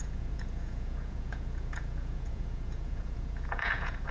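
A deck of tarot cards being handled and shuffled in the hands: a few faint card clicks, then a short, sharp flurry of card snaps about four seconds in.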